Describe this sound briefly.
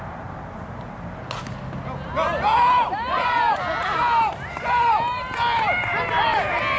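Several people's voices shouting and calling out at outdoor softball games, high-pitched and overlapping, with no clear words. The background changes abruptly several times.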